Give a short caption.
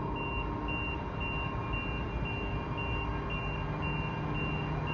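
Stadler double-deck electric multiple unit starting away from the platform.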